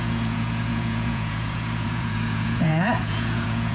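Steady low mechanical hum with a thin steady high tone over it, unchanging throughout. A short voiced sound, like a murmured 'um', comes about three seconds in.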